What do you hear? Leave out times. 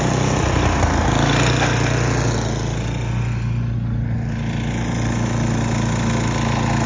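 Gas-powered two-stage snow blower engine running steadily under load while its auger churns through deep snow.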